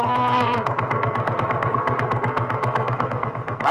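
Motorcycle engine idling with a rapid, even beat, after a short pitched tone in the first second.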